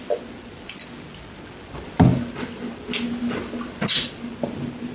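Plastic water bottle being handled and drunk from: scattered light clicks, one sharp knock a little over two seconds in, and a short crinkling rustle about four seconds in as the bottle is tipped up.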